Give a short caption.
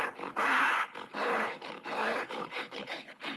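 Gorilla vocalizing.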